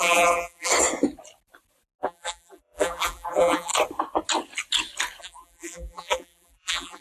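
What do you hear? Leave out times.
Close-miked chewing and mouth sounds of people eating rice and curry with wet clicks and smacks, coming in irregular bursts with short pauses between mouthfuls.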